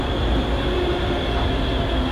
Bahnhofsvorstadt, Bremen, Deutschland - bremen, main station place, tram station
At the tram station place before the bremen main station, The sound of several trams coming in, stopping and leaving the station again.
soundmap d - social ambiences and topographic field recordings
Bremen, Germany, 13 June 2012